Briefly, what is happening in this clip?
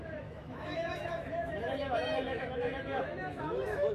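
Several overlapping voices talking and calling out at once: crowd chatter.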